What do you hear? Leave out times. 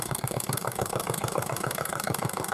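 Small single-cylinder, hopper-cooled stationary diesel engine running at a steady idle, an even train of firing strokes.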